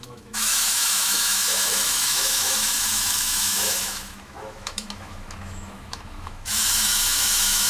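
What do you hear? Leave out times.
Cordless screwdriver spinning a socket on the oil pan bolts, undoing them to take the sump off. The motor runs in three bursts.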